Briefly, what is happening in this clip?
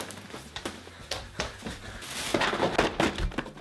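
Paperback exam-prep workbooks dropped one after another onto a pile on a carpeted floor.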